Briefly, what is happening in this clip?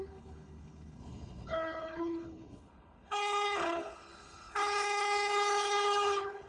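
Horns of several British trains sounding one after another: short blasts that step between two or more pitches, repeated many times, with the rumble of passing trains beneath.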